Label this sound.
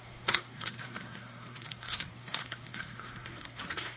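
plastic sheet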